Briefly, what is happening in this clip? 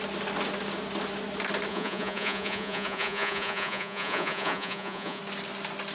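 Concrete mixer truck running with a steady engine hum as it discharges concrete down its chute.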